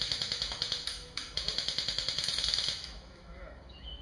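Airsoft gun firing on full auto: a rapid burst of shots, a brief pause just over a second in, then a second burst that stops about three seconds in.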